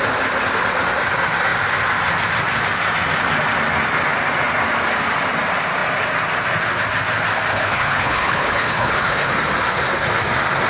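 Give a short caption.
Lego train with two electric train motors running along plastic Lego track at about half speed: a steady whirring rattle of motors and wheels.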